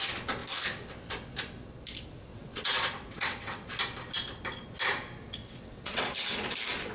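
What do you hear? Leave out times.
Socket ratchet wrench clicking faintly in several runs of quick strokes as it unthreads mounting bolts, with a few single clicks and taps between the runs.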